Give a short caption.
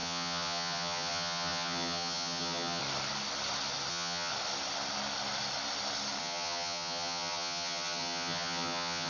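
Air Tractor AT-602 agricultural plane's PT6A turboprop engine running steadily on the ground with the propeller turning: a high, even turbine whine over a low propeller hum, unchanging throughout.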